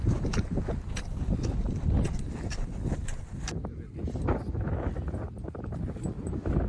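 Wind buffeting a phone microphone, with footsteps crunching on loose volcanic gravel at a steady walking pace, about two steps a second.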